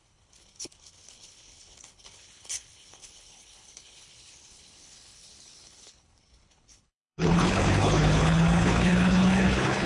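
An engine running with a steady low hum cuts in suddenly about seven seconds in and slowly fades away. Before it there is only faint background hiss with a few light ticks.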